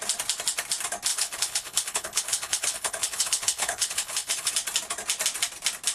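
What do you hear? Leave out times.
1949 Moskva Model 2 portable typewriter being typed on: runs of rapid keystrokes, type bars snapping against the platen, broken by short pauses.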